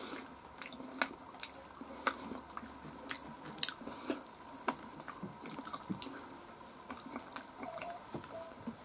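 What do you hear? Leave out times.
Close-mic'd chewing and biting of fried chicken pieces, with many small wet mouth clicks and crisp crackles.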